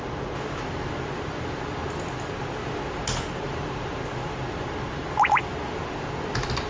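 A few sparse computer keyboard and mouse clicks over steady background noise, with two quick pitched blips a little past halfway that are the loudest sounds.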